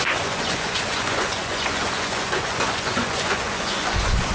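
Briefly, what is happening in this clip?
Hans click-type torque wrench being pulled on a motorcycle swing-arm axle nut.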